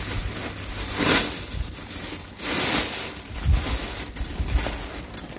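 Clear plastic bag crinkling in short bursts as it is handled and opened, about a second in and again near the middle, with a few soft low thumps later.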